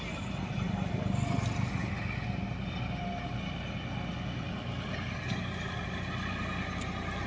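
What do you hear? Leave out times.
Diesel engine of a John Deere tractor hauling two trailers loaded with sugarcane, running steadily as it approaches.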